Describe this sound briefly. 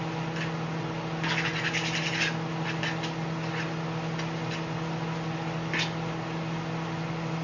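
A steady low electrical hum, with scattered soft crackles and pops from pork chops and onions cooking in a cast-iron skillet.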